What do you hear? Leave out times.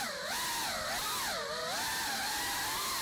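GEPRC Cinelog 35 ducted cinewhoop FPV drone's motors and propellers whining, the pitch rising and falling continuously with the throttle.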